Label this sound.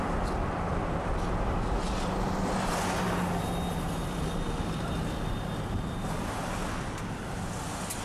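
car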